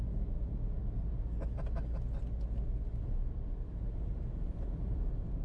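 Steady low rumble of a car driving on the road.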